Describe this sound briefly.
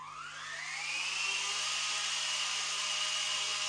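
Kenwood Cookeasy Platinum food processor's motor and blades starting a high-speed blend of peeled roasted pepper.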